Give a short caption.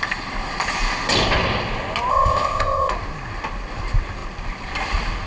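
Ice hockey play in a rink: skates scraping the ice and sticks and puck clacking.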